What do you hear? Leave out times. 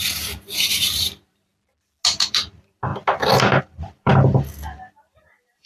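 Toy fruit being cut on a wooden cutting board: a wooden play knife parts a toy lemon's Velcro-joined halves with raspy tearing and rubbing, between knocks and clicks of wooden pieces set down on the board.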